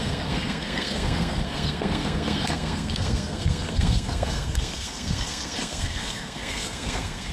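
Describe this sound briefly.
Mountain bike ridden uphill on an overgrown dirt singletrack: steady tyre and riding noise with frequent small knocks and rattles from the bike, and plants brushing against it. Irregular low wind rumble on the camera mic.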